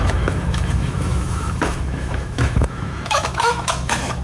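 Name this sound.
keys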